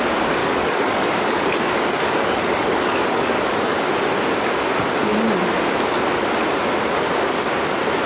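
Steady rain, an even, unbroken hiss, with a few faint clicks of forks on plates.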